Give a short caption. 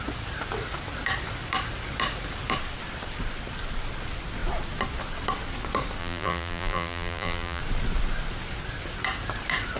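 Wooden stakes being pounded into the ground with a thick bamboo tube: runs of sharp knocks, with quieter stretches between the runs.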